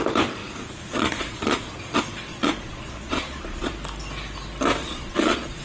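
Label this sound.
clicks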